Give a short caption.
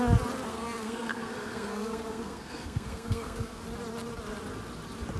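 Honeybees buzzing around an opened hive, a steady hum whose higher tones waver as the bees fly.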